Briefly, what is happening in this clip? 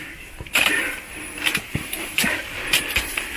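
Footsteps of a hiker climbing a steep granite rock trail.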